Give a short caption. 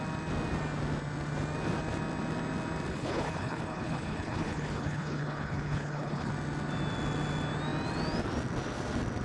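Drifter ultralight aircraft engine and propeller running steadily, heard from the open cockpit over wind noise. Its pitch shifts several times as the throttle is changed during a low descent.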